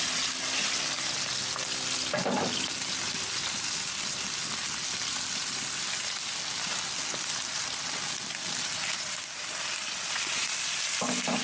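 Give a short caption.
Diced deer liver and seasoned venison pieces frying in hot oil in two pans, a steady sizzling hiss.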